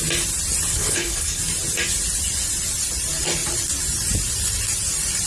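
Knife cutting raw potato on a plastic cutting board, four sharp knocks at uneven intervals, over a steady sizzle of fish frying in oil.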